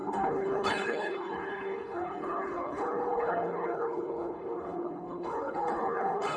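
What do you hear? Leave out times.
A church's full-circle ring of bells ringing rounds, heard close up in the belfry: a steady run of overlapping bell strikes.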